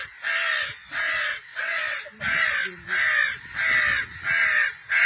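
A boy imitating a crow's caw with his mouth to call crows in: a steady run of about nine caws, one roughly every two-thirds of a second, that stops near the end.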